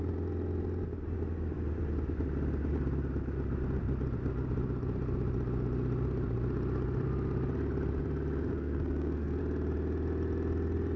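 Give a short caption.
Motorcycle engine running steadily at road speed, heard from the rider's seat with wind and road noise.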